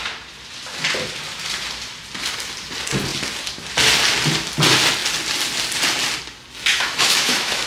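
Thin plastic grocery bags rustling and crinkling as they are carried and set down on a table, loudest in the second half.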